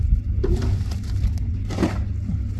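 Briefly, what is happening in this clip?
Long-handled hoe scraping and chopping through a heap of sand-and-cement mortar mix on the ground.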